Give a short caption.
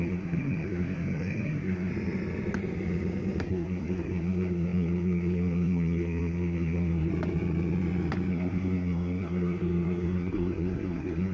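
Steady low mechanical hum, like an engine or motor running.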